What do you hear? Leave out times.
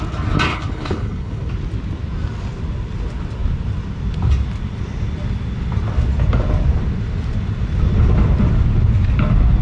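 Outdoor ambience.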